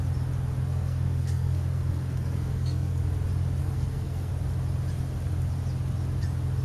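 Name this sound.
sparrow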